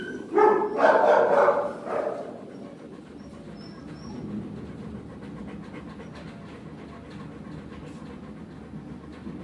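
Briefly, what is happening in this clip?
A dog barking.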